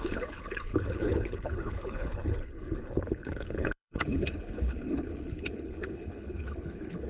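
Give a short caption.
Action camera held underwater while snorkeling: muffled water rushing and bubbling, with scattered clicks and crackles throughout.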